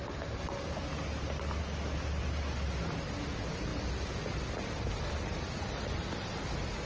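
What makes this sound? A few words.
ambient noise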